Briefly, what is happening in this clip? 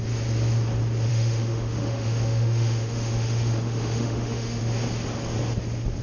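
Motorboat engine running steadily at speed, a constant low drone, over the rush of water churning in the wake and wind buffeting the microphone.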